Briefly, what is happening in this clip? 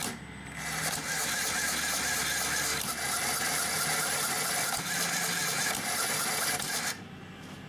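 A LEGO Power Functions electric motor driving plastic Technic gears gives two brief spurts.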